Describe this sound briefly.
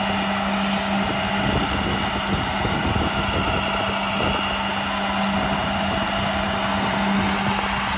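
Truck diesel engine running steadily, a constant drone with a low hum, driving the Elliott sign crane's hydraulics as the boom raises the basket.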